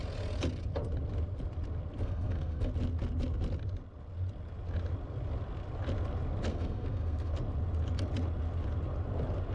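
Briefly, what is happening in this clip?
Wind rumbling on the microphone of a moving rider, with tyre rolling noise.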